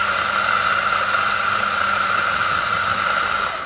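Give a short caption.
Electric espresso grinder motor grinding coffee beans straight into a portafilter under a dosing ring.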